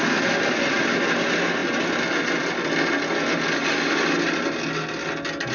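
Wood pellets (Pit Boss Competition Blend) pouring from a mesh basket through the grate into a Pit Boss pellet grill's metal hopper: a steady, dense rattle of many small pellets that begins abruptly and tails off near the end as the pour finishes.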